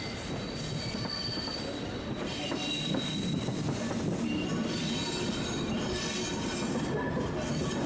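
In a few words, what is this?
train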